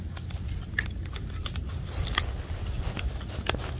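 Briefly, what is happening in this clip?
A person chewing a mouthful of chow mein close to the microphone, with small wet mouth clicks, over a steady low rumble.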